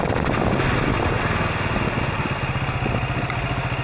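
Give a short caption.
Motorcycle engine running on the move, with wind buffeting the microphone.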